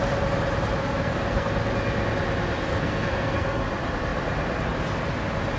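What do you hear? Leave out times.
Scania V8 diesel truck engine running on the road.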